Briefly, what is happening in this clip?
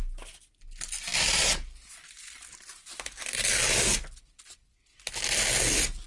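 Velcro strips and discs being peeled off a backing one at a time.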